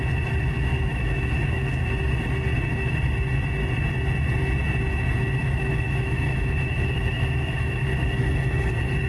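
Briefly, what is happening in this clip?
Cabin noise of a McDonnell Douglas MD-88 taxiing, its tail-mounted Pratt & Whitney JT8D-200 series turbofans running steadily at low taxi power: a low rumble with a steady high whine over it.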